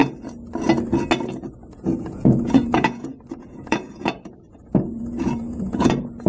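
Metal parts of a cut-away Briggs & Stratton engine being handled: the side cover clinking and knocking against the block in a string of short, irregular knocks.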